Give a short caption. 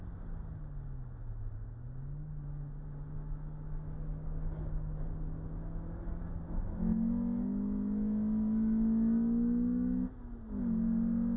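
Honda CR-X SiR's 1.6-litre VTEC four-cylinder heard from inside the cabin at track speed, with road and tyre noise throughout. It starts at high revs and eases off soon after.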